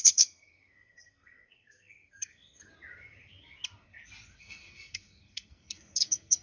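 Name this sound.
nuthatch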